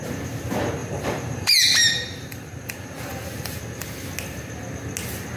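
Indian ringneck parakeet giving a single loud squawk about one and a half seconds in, falling slightly in pitch, with a few faint ticks afterwards.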